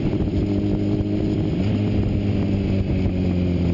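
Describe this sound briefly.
Motorcycle engine under way, heard from the bike itself with heavy wind rush on the microphone.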